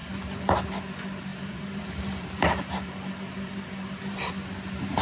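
Chef's knife slicing cooked beef on a wooden cutting board: two sharp knocks of the blade hitting the board, about two seconds apart, with fainter cutting knocks near the end.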